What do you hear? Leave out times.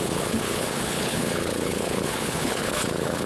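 Domestic cat purring close to the microphone.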